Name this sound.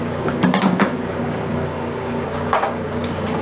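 pressure fryer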